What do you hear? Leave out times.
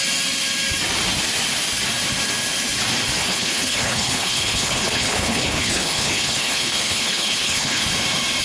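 Steady hiss and rumble of running factory machinery, even and unbroken throughout.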